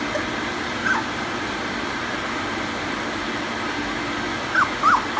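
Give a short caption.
Two-week-old puppies whimpering and squeaking in a pile.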